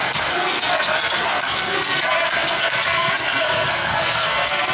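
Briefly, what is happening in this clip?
A basketball dribbled on a hardwood court in a large arena, with scattered thuds of the ball over the continuous hubbub of crowd voices.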